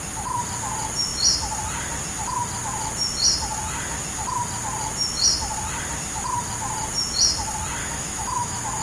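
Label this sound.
bird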